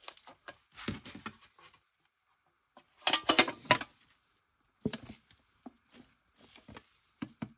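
Trading-card packs and cards being handled: short rustles and light taps and knocks. The busiest, loudest rustling comes about three seconds in, after a brief silent gap.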